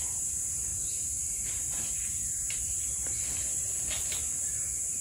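Steady, high-pitched insect chorus droning in lush vegetation, with faint outdoor ambience beneath.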